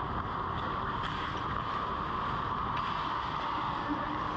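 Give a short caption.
Ice hockey play heard from inside the goal: steady rink noise with skates scraping on the ice.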